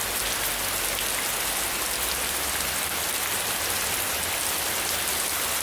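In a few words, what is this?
rain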